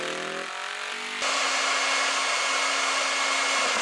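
A custom motorcycle's engine revving with its pitch rising during a rear-tyre burnout, then dropping away. About one and a half seconds in, a power tool starts running loud and steady with a high whine, which begins to wind down and fall in pitch near the end.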